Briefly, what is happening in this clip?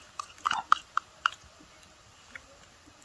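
Eating close to the microphone.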